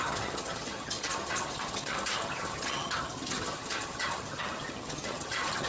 Soundscapes > Urban
Rain scaffolding lower
A mild rain falling on a scaffolding, more ambient recording. Raindrops hitting the metallic / aluminum structure. Rain is starting again at +/- 3'. In the background, some people walking on a gravel path. 2 x EM272 Micbooster mics, Tascam FR-AV2
dripping, echafaudage, water, drops, scaffolding, field-recording, pluie, weather, rain, metal, wet, drip, raindrops